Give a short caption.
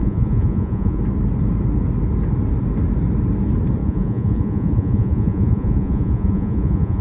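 Steady low rumble of a jet airliner's cabin in flight: engine noise and rushing airflow heard from inside, unchanging throughout.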